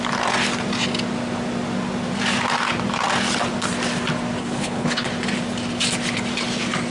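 Paper rustling and a few soft clicks as the pages of a disc-bound Big Happy Planner are turned and a sticker book is handled, in three short bouts, the longest about two and a half seconds in, over a faint steady hum.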